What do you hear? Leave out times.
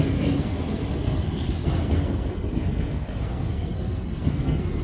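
Container wagons of a long intermodal freight train passing close by: a steady rumble of wheels on rail with irregular clacks over the rail joints.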